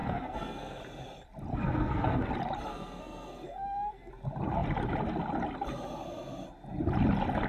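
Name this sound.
diver breathing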